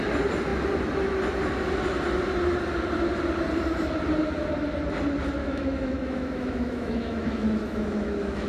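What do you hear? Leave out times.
Moscow Metro train running through a tunnel, heard from inside the car: a steady loud rumble of wheels on rails.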